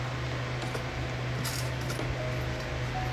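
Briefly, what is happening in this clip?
Hand file rasping on the wooden handle block for a Japanese kitchen knife.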